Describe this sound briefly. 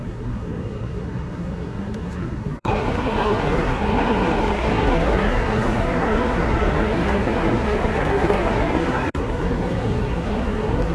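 A car being driven, heard from inside: steady road and engine noise.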